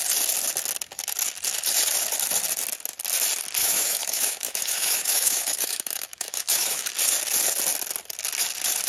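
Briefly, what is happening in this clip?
Glass marbles clattering and clicking against each other and a metal spoon as it is worked through a cup full of them.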